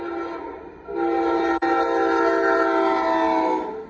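Amtrak Texas Eagle locomotive's horn sounding a chord for a grade crossing: a short blast, then a long blast of nearly three seconds. This is the close of the crossing signal. Once the horn stops near the end, the train's running rumble is left.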